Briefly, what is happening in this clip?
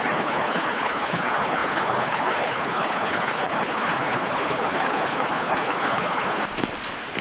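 A stream rushing steadily over rocks.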